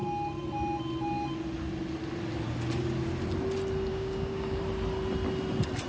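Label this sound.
level crossing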